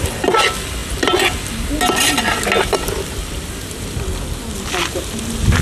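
Slotted metal spoon stirring fusilli in tomato sauce in a large metal pot, scraping and knocking against the pot about ten times with a pause near the middle. The pasta sizzles steadily underneath.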